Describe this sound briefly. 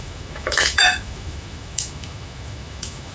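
Small glitter bottles with plastic screw caps being handled and opened.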